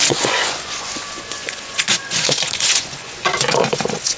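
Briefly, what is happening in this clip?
Dry onion skins crinkling and tearing as onions are peeled by hand, with scattered knife knocks on a wooden cutting board. Hens cluck faintly now and then.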